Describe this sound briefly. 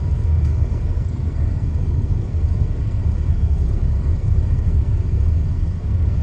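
Steady low rumble of a car's engine and road noise heard from inside the cabin in slow city traffic.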